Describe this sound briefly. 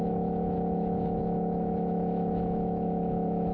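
Motorcycle engine running steadily on the move.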